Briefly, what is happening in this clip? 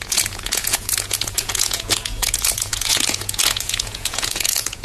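Small plastic candy wrappers crinkling as fingers squeeze and turn two marshmallow candy packets.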